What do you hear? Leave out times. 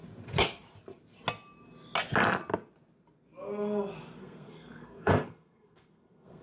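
Kitchen clatter.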